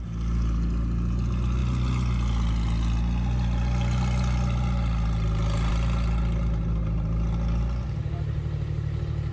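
Car engine running loudly and steadily. About seven and a half seconds in it drops to a lower idle with a regular pulse.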